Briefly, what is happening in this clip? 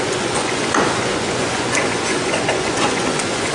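Light clicks and taps of metal and plastic parts as an Espar coolant heater is handled and taken apart with gloved hands.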